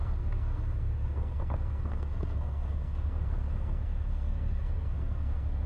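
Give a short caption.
Western Star tipper truck's diesel engine idling with a steady low rumble inside the cab.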